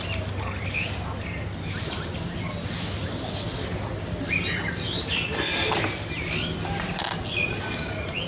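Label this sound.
squirrel chewing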